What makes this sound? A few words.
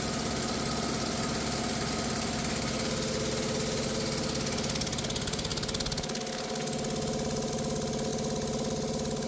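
diesel engine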